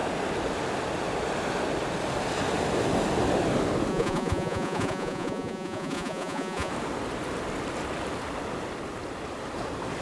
In the beach, Sound of the waves
Zoom H6 MS+ Rode NT4
Yilan County, Taiwan, 26 July, 15:34